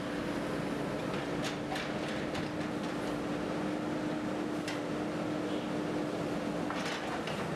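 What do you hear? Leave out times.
JCB 3DX backhoe loader's diesel engine running steadily under load as the backhoe arm digs, its steady tone dropping out and returning several times. Occasional sharp clicks and knocks sound over it.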